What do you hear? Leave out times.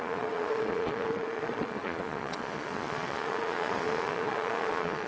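Boeing 737's turbofan engines running steadily as the airliner rolls slowly along the runway: a loud, even rush of jet noise with a constant low hum through it.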